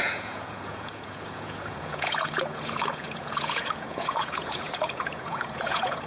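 A hooked smallmouth bass splashing at the water's surface as it is drawn to hand and lipped, in a run of short, irregular splashes.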